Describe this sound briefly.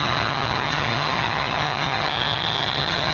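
Steady din of a large indoor volleyball tournament: many overlapping voices echoing in a big hall, with volleyballs being hit and bouncing on the courts now and then.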